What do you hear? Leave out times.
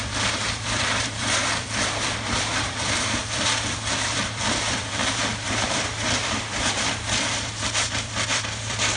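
Hydraulic breaker on a demolition machine hammering concrete off the edge of a road bridge deck: a rapid, continuous pounding over a steady engine hum, a terrible racket.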